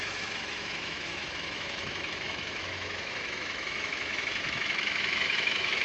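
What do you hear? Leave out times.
2014 Foton Tunland's 2.8-litre Cummins four-cylinder turbodiesel idling steadily.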